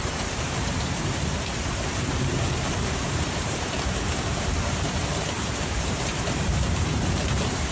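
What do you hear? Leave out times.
Steady rain during a storm, with a low rumble underneath.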